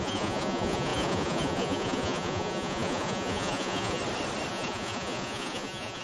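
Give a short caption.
Steady rush of falling water and rain.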